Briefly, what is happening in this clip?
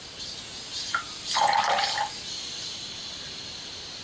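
Red shiso-leaf juice poured in a thin stream into glass tumblers, the liquid trickling and splashing into the glass.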